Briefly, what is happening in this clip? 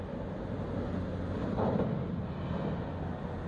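Heavy demolition machinery running with a steady, low, engine-like drone.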